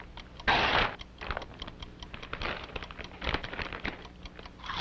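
Crinkling of a potato chip bag as a hand reaches into it, loudest about a second in, followed by lighter crackles and crunches of the chips. Under it runs a steady fast ticking of about four to five ticks a second, the ticking of a time bomb.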